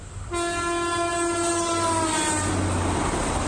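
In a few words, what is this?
train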